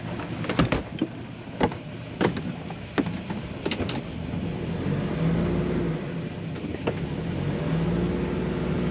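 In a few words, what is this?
motor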